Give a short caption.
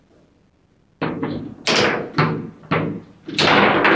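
Table football play: the ball being struck by the players' figures and rods, a string of sharp knocks with short ringing tails.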